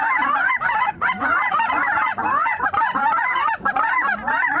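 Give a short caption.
A large flock of lesser Canada geese calling overhead: a dense, steady chorus of many overlapping honks and cackles.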